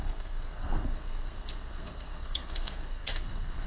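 Computer keyboard typing a short word: a handful of sharp, irregularly spaced keystrokes.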